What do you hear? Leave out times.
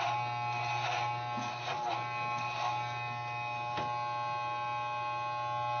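Corded electric hair clippers buzzing steadily while shaving long hair, with frequent short crunching noises at irregular intervals as the blades cut through the hair.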